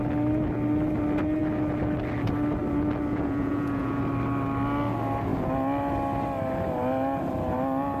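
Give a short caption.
Motorcycle engine under way: it accelerates with rising pitch and shifts up a few times.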